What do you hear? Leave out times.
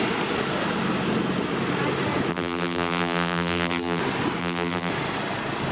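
Steady vehicle running noise and low rumble, heard while travelling along a road, with a faint steady hum underneath.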